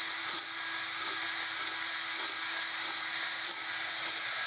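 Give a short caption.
DeWalt electric drill running steadily at speed, spinning a spring-loaded cylinder hone inside the cylinder jug of an air-cooled Ideal hit-and-miss engine to clear rust from the bore. A steady motor whine with a high-pitched ring over a hiss.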